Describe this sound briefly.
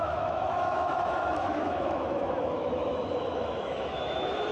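Packed football stadium crowd chanting and singing in unison, a dense mass of voices.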